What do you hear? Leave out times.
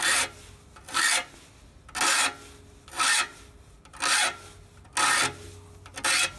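Steel teeth of an old crosscut saw being filed by hand, sharpening the saw.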